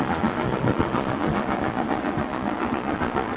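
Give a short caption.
Passenger coaches of a steam-hauled train rolling past beneath on a steep climb, wheels clicking over the rail joints.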